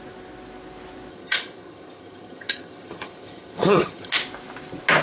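Zippo lighter being handled: sharp metallic clicks and clacks of its lid and wheel, a few single clicks spaced about a second apart, with a brief low sound around three and a half seconds in.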